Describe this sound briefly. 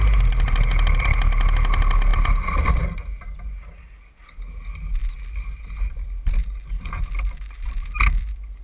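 IAME X30 125cc two-stroke kart engine running at high revs on track.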